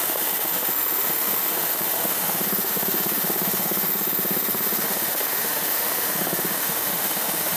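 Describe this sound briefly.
Steady helicopter engine and rotor noise, an even rush with faint high whines over it.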